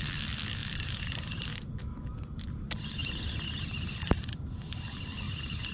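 Spinning reel's drag buzzing as a hooked fish pulls line off against it: a steady high buzz for about two seconds that cuts off, then several short bursts as the fish makes brief runs. A single knock about halfway through.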